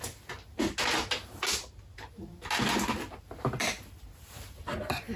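Sheet of scored cardstock being handled on a wooden tabletop: a few short paper rustles and scrapes, spaced about a second apart.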